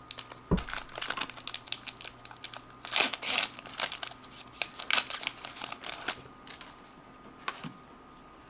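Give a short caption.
Foil trading-card pack wrappers crinkling and rustling as hockey card packs are handled.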